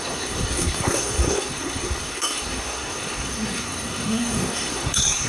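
Metal utensils clinking against dishes three times, over a steady low hiss from the pan cooking on the portable gas stove.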